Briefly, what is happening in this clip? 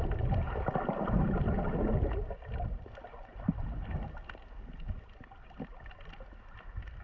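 Muffled water noise heard underwater.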